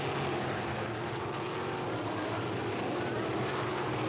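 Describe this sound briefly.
Several crate sprint cars' V8 engines running together around a dirt oval. The sound is a loud, continuous drone whose pitch keeps rising and falling as the cars lap and pass.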